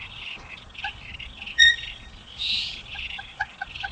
Soundscapes > Nature
AMBBird AMBSwmp Frogs Waterfowl BlackSwans
Ambient sounds of Frogs, water flown and Black Swans in an urban wetland around midday on a warm and overcast winters day. Processed in Reaper with iZotope noise reduction to remove distant traffic sounds.
ambient, waterfowl, field-recording, frogs, soundscape, ambience, atmosphere, wetlands, urban, swans